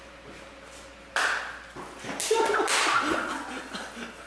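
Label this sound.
laughter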